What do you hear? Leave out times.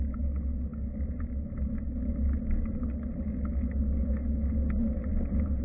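Wind buffeting the microphone of a rear-facing action camera on a moving bicycle.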